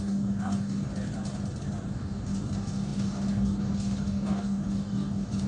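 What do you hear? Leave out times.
Cabin noise inside a moving passenger train carriage: a steady low hum over the rumble of the running train, with a couple of sharp clicks.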